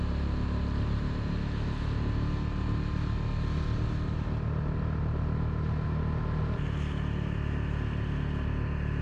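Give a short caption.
Outboard motor of a Solo Skiff running steadily under way, with water rushing along the hull.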